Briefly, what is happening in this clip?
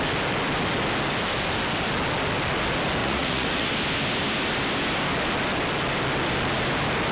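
Loud, steady rushing noise of air over the microphone of a camera mounted on a radio-controlled model airplane in flight.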